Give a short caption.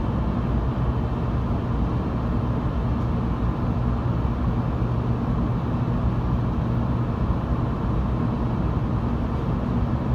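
Steady running noise heard from inside the cabin of an 800 series Shinkansen train: an even low rumble with a steady hum underneath.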